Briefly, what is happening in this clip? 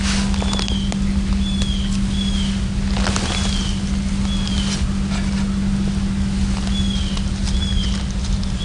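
Crackling and rustling of a dry grass and bark tinder bundle handled by hand.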